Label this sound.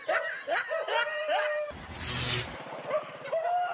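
cries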